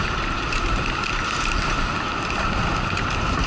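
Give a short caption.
Wheelchair rolling steadily over a paved promenade, a continuous rolling noise with occasional faint rattles and ticks.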